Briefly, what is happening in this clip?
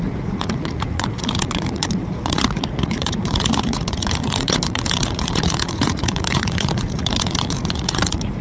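Many light clicks and rustles of small objects being handled up close, coming irregularly throughout.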